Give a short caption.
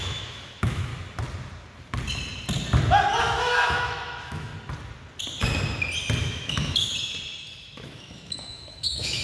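A basketball being dribbled on a hardwood gym floor, with repeated bounces, sneakers squeaking and players' voices calling during play.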